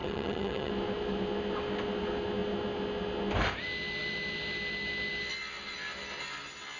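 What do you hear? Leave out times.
An electric woodshop machine runs steadily with a strong hum.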